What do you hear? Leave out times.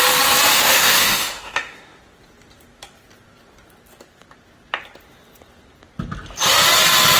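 Cordless drill boring rivet holes through the plastic bumper and canard. Its motor whines steadily in two runs.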